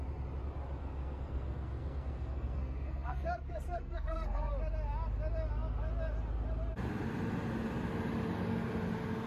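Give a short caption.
A heavy vehicle's engine running with a steady deep rumble.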